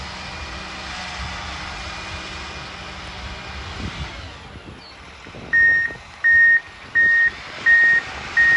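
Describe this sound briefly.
John Deere motor grader's diesel engine running.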